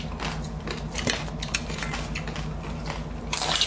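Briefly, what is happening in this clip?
Crisp lechon skin crackling and crunching as it is cut with a large knife and chewed.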